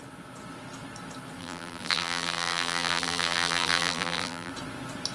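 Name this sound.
cordless drill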